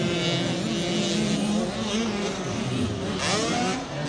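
Several 50cc motocross bike engines revving on the track. Their pitch rises and falls as the riders work the throttle.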